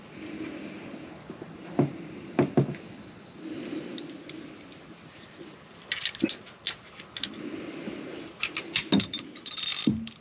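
Metal hand tools clinking and clattering: a few sharp clicks about one and a half to two and a half seconds in, then a quick run of clinks and rattles over the last few seconds.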